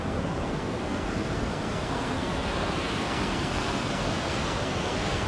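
Steady rushing of Cheeyappara Waterfalls, water cascading down the rock face.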